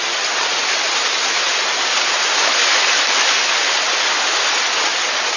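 Wind blowing through grass: an even hiss that grows louder toward the middle and eases slightly near the end.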